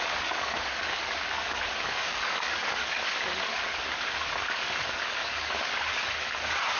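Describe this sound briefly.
Whole mojarra fish deep-frying in very hot oil in an enamel pot, a steady sizzling hiss.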